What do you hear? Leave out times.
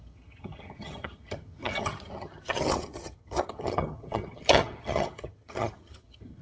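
Rusty manure-spreader conveyor-chain links clanking and scraping on the spreader's steel floor as they are picked up, handled and laid down. The knocks come irregularly, one or two at a time.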